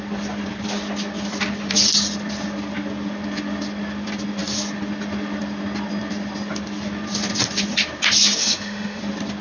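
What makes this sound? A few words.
pen and ruler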